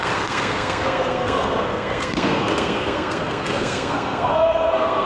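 Badminton rackets striking a shuttlecock in rallies, a string of sharp, irregular strikes, over distant chatter in a large sports hall.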